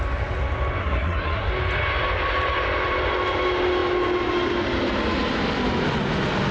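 Four-engined Airbus A380 airliner taking off, its jet engines at takeoff thrust: a loud, steady jet roar with a deep rumble and a faint whine running through it. It cuts off suddenly at the end.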